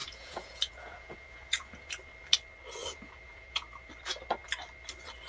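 Two people eating: quiet chewing with scattered light clicks of chopsticks against plastic food containers.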